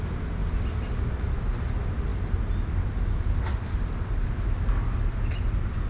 Zhenqian St., Shulin Dist., New Taipei City - Traveling by train
Traveling by train, Traffic Sound
Sony PCM D50+ Soundman OKM II